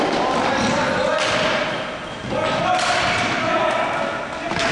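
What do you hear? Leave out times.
Ball hockey play in a large gym: sharp clacks of plastic sticks and the ball hitting the hardwood floor, echoing off the walls.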